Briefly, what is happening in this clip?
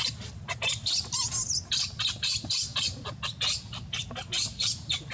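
Baby macaque squealing and screaming in distress while its mother grabs and handles it.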